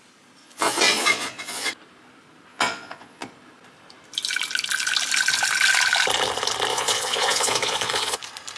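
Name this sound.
water tap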